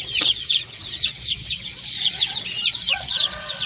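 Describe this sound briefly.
Young chickens peeping continuously.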